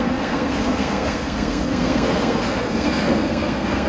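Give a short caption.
Boeing C-17 Globemaster III's four Pratt & Whitney F117 turbofan engines running in a steady rush during a low-speed pass with the gear down.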